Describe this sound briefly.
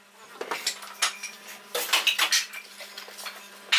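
Clinks and knocks of a small wooden table lamp with glass panels being handled while a bulb is fitted inside it. Later come scattered quieter taps.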